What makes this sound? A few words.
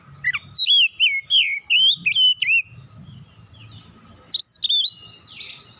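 magpie-robin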